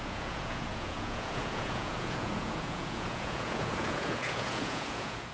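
A steady rushing noise, like surf, that eases off about five seconds in.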